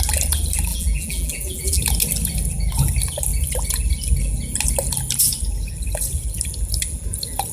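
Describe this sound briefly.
Small solar-powered fountain jet splashing and dripping into a shallow pond.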